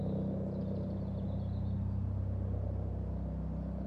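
Distant Eurocopter EC135 helicopter flying over: a steady low drone with a fast pulsing beat.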